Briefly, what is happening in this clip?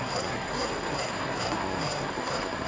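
Airbrush spraying paint: a steady hiss of air.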